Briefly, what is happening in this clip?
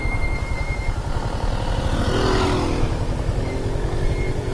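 Motorcycle engine running at low revs as the bike rolls slowly to a stop, under a steady wind rumble on the microphone.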